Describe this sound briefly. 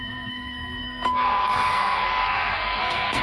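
A steady test tone coming through a radio's speaker over static hiss, alternating with stretches where the hiss drops away and a quieter buzzing whine of several fixed pitches takes over.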